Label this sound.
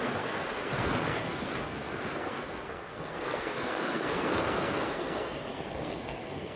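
ocean waves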